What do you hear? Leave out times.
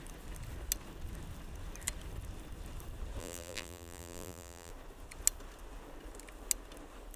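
Outleap Hercules fat bike rolling over snow, with wind rumbling on the microphone.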